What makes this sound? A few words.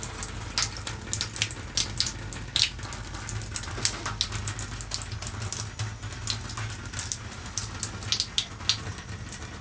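water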